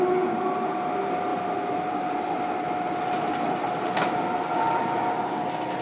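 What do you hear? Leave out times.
MTR Disneyland Resort Line electric train running, heard from inside the car.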